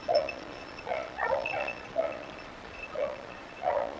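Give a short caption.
Hunting dog barking faintly, about ten short barks at irregular intervals.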